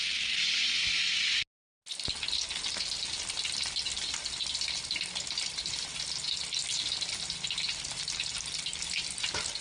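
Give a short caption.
Red arowana steaks deep-frying in hot oil in a wok: a constant sizzle peppered with many small crackles and pops.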